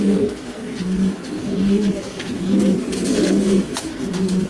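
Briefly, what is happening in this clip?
Norwich cropper pigeon cooing with its crop puffed out while bowing and turning in display.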